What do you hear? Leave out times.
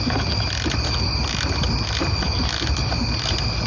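Light, scattered metallic clicks and taps of a socket extension and socket being worked loose with a screwdriver among engine-bay parts. Crickets trill steadily in the background.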